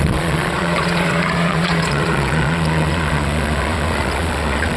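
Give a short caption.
Boat engine idling with a steady low hum.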